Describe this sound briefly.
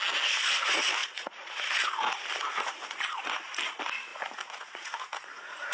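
Refrozen pink shaved ice crunching and crackling: it is squeezed and crushed in gloved hands, chewed in big bites, and scooped with a metal spoon, in a dense, continuous run of crunches.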